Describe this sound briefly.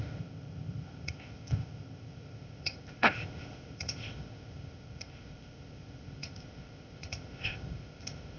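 Irregular, scattered clicks of a computer mouse as shapes are selected and drawn, a few of them louder, over a faint low steady hum.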